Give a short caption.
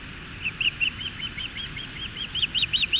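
Osprey calling.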